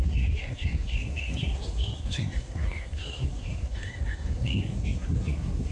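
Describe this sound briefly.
Small birds chirping and twittering in rapid runs of short high notes, over a loud, uneven low rumble from outdoor noise at a rocky waterside.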